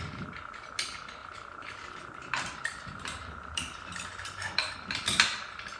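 Scattered light clicks and rustles of hands pushing a stripped wire into a push-in wire connector and handling the wires and junction box, over a faint steady high whine.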